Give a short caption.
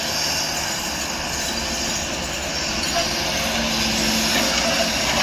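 Doosan DX140 wheeled excavator's diesel engine and hydraulics working as it digs and swings a bucket of earth over a dump truck.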